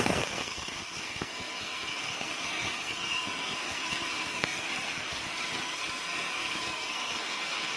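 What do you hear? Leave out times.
Band sawmill running, its blade sawing through a teak log: a steady mechanical hum and whine.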